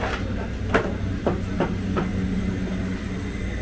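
Busy market-street background: a steady low rumble and hum with several sharp knocks in the first half, the loudest about a second in.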